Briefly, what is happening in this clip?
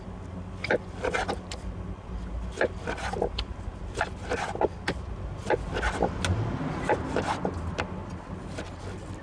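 Chef's knife slicing through a raw pork loin and striking a wooden cutting board: an irregular series of sharp taps and knocks as each steak is cut through, with soft scraping of the blade and meat between them.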